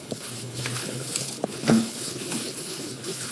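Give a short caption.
A hand in a plastic glove tosses and mixes a dry salad of shredded cabbage and crunchy fried bujia on a plate. The glove crinkles steadily and the crisp pieces rustle, with a few sharper clicks.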